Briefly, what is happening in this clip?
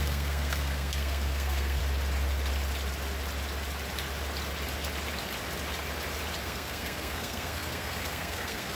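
Heavy tropical rain falling on grass, leaves and concrete, with water pouring off a roof edge and splashing onto the ground.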